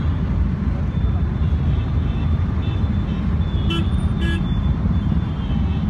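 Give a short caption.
Heavy city traffic at a busy intersection: a steady rumble of cars, motorcycles and auto-rickshaws passing, with scattered short horn toots.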